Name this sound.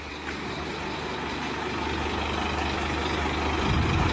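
truck engine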